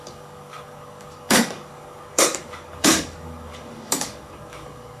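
Four sharp clacks about a second apart from an OO gauge model railway layout during shunting.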